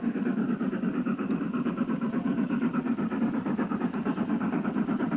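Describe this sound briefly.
G-scale garden railway model train rolling past close by: a steady rumble of wheels on the track with a fast, even clatter.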